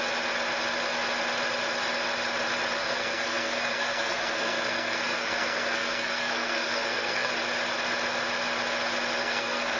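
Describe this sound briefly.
Grizzly G4003G metal lathe running steadily while the turning tool cuts along the bolt's shank.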